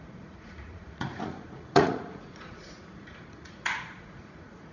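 A handful of separate knocks and clunks as the inspection camera's wheeled tray and telescopic pole are handled on a wooden tabletop, the loudest about two seconds in.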